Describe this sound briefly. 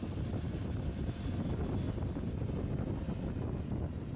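Strong wind rumbling on the microphone over the engine of a four-wheel-drive towing a stuck hatchback out of soft sand on a rope.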